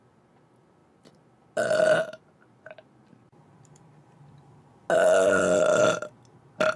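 A woman burping twice: a short burp about two seconds in, then a longer, louder one about five seconds in lasting about a second. A few short clicks follow near the end.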